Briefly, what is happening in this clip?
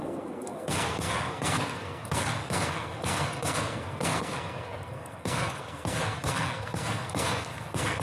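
Daytime aerial fireworks: a long, rapid, irregular series of loud bangs from bursting shells.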